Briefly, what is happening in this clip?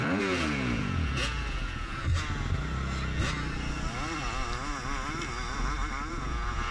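Dirt bike engines running at idle, with a few knocks.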